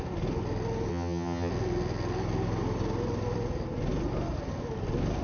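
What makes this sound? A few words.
kart engine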